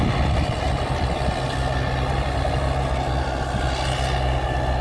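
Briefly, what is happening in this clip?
Heavy vehicle's diesel engine running steadily at a constant speed.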